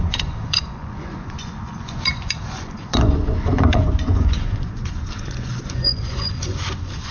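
Hand tools clicking and clinking on the steel of an old tractor disc in irregular strikes, with one louder knock and brief metallic ring about two and a half seconds in.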